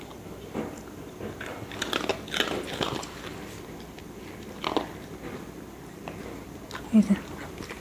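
A small dog chewing and crunching a dog treat: faint clusters of crunches, the busiest about two to three seconds in, with a few more near the middle.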